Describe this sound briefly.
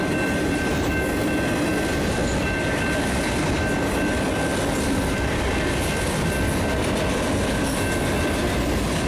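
Freight train of autorack cars rolling past close by: a steady rumble and clatter of steel wheels on the rails, with a thin steady high squeal running through it.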